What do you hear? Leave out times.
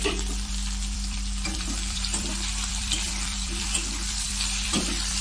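Green capsicum frying in hot oil in a wok with a steady sizzle, a metal spatula scraping and clicking against the pan as it stirs.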